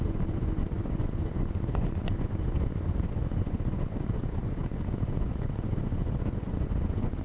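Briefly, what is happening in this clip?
Steady low rumbling noise on the phone's microphone, the kind made by handling or rubbing it, with no guitar being played.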